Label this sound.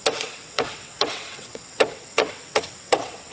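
chopping bamboo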